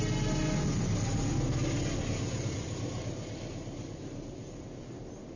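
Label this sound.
vehicle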